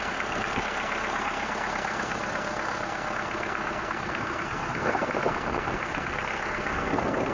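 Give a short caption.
Kubota L2501 tractor's three-cylinder diesel engine idling steadily, with a few brief louder bumps along the way.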